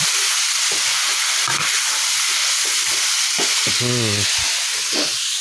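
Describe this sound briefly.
Winged beans being stir-fried in an aluminium wok: a steady sizzle, with a metal spatula scraping and clicking irregularly against the pan as they are stirred.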